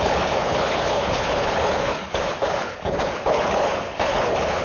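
Fireworks and firecrackers going off: a dense, steady crackling hiss broken by irregular sharp pops.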